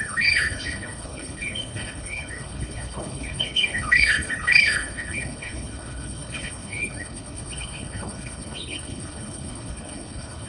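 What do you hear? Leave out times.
Greater racket-tailed drongo calling.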